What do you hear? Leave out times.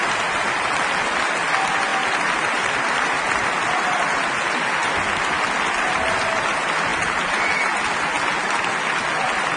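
A large concert audience applauding, a steady dense clapping that holds at the same level throughout.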